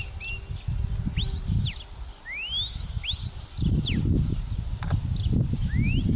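Shepherd's whistle commands to a working sheepdog: a string of high whistles, several swooping up to a held steady note before dropping off, and a quick run of short rising whistles near the end. A low, uneven rumble runs underneath.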